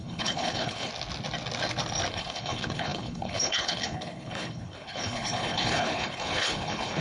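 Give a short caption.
Irregular small mechanical clicks and rattles over a low rustling.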